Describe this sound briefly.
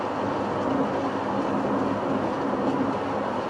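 Steady driving noise inside a moving car's cabin: tyre and road rumble and wind, with a low engine hum.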